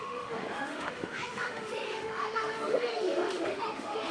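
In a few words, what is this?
children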